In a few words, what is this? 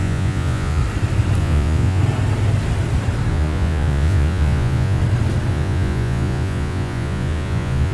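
traffic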